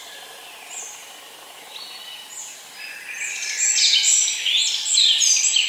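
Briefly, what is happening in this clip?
Footsteps and rustling on a dry forest path through heather, louder in a few bursts, with small birds calling.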